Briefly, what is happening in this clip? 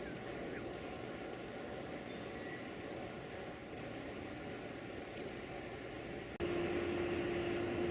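Northern cardinal nestlings begging at feeding time: short, very high, thin peeps repeated in scattered bursts.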